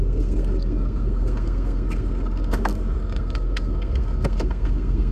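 Car running with a steady low rumble, with a few light clicks and taps over it.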